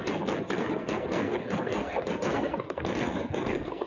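Aerial fireworks display bursting overhead: a rapid, unbroken string of sharp bangs and crackling pops, several a second.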